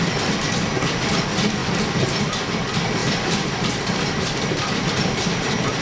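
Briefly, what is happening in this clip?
Belt-driven metal lathe running off an overhead line shaft, with a steady clattering rattle of belts, pulleys and gears.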